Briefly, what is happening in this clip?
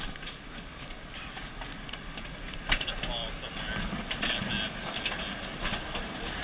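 Small mine tour train cars rolling and clattering over the rails.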